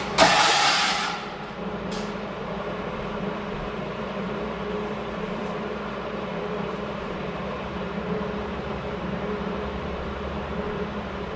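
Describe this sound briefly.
A steady low mechanical hum.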